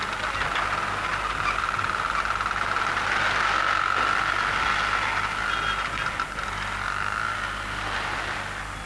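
Motor engine running with a dense rattling buzz as a van drives off a ferry onto the landing ramp, swelling about three and a half seconds in and easing toward the end over a steady low hum.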